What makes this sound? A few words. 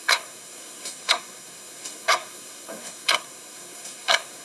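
clock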